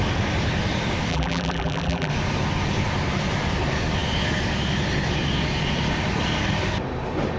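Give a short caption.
Passenger train running on the rails: a loud, steady rumble with wheel clatter.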